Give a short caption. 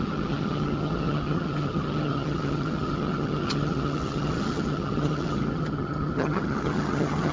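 Drive-through car-wash equipment running, heard from inside a car's cabin: a steady rumble with a constant whine and a spray hiss.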